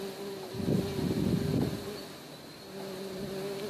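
A fly buzzing close by, its steady hum coming and going. About a second in, a louder burst of noise lasts about a second.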